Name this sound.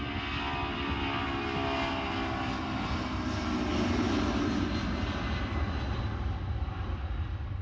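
jet airliner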